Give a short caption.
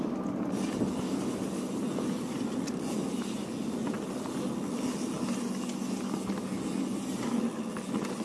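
Off-road vehicle engine running at a steady pitch while driving over rough ground.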